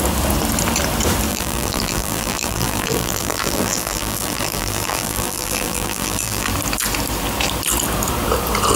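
Close-miked chewing of boiled egg, with small wet mouth clicks. Near the end comes a sip from a glass mug.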